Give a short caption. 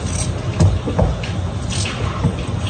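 Small kitchen knife cutting peeled raw potatoes into large chunks held in the hand, with irregular crisp cuts and pieces dropping into a plastic bowl. A low steady hum runs underneath.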